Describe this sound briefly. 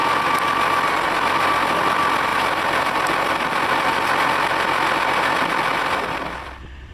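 Slurry being pumped from one tanker to another through an overhead filling pipe, with the tractor engine running.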